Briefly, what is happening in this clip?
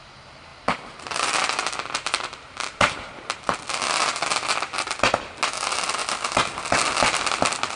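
Fireworks going off.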